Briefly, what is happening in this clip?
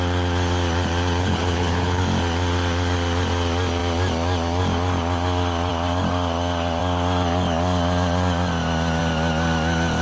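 Engine of a CY80 mini power tiller running steadily at working speed while its rotary tines churn through weeds and soil.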